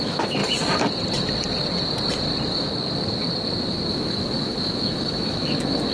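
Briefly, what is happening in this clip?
Insects trilling steadily in a high, evenly pulsing tone, with a few short clicks and light water sounds as a caught fish is handled on the line.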